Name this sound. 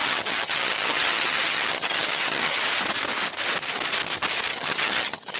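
wind noise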